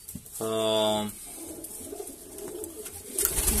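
Domestic pigeons cooing in a loft. Near the end there is low rumbling and handling clatter.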